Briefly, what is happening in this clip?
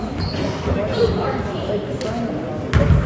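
Live basketball game sounds in a gym: a basketball bouncing on the hardwood court, sneakers squeaking with short high squeaks, and players' and spectators' voices, all echoing in the large hall.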